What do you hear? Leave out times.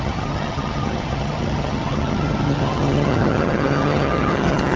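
Whitewater river rapids rushing.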